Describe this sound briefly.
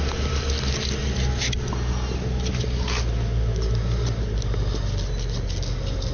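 Steady low mechanical hum, like a nearby motor running, with a few faint scrapes of a fillet knife cutting along a tripletail's back.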